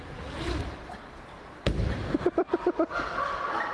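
BMX bike rolling over a wooden ramp, then one sharp thud about two seconds in as the bike lands a box jump, followed by short shouts and a held whoop from onlookers.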